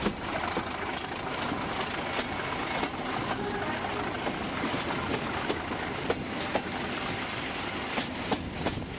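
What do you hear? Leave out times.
Class 37 diesel locomotives, English Electric V12 engines, running under power with wind rushing over the microphone at an open cab window, and wheels clicking over rail joints.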